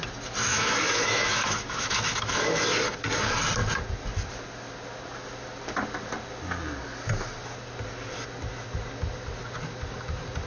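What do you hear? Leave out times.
Rubbing and scraping on the paper lining of a wooden record-player cabinet as a loose piece is worked back down.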